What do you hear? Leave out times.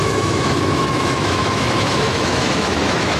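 A Union Pacific manifest freight train passing.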